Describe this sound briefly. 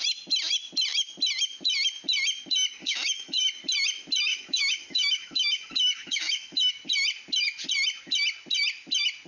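A pet barred rail (tikling) calling.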